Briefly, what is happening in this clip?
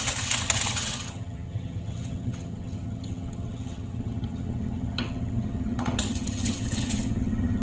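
Black adhesive tape being peeled off the edge of a laminated fiberglass panel: five or six short crackling rips.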